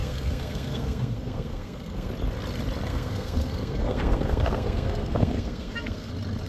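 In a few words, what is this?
truck engine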